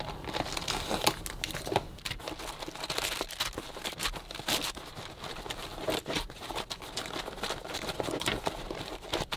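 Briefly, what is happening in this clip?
Hands handling plastic merchandise packaging, cellophane wrappers and a clear plastic bag, crinkling.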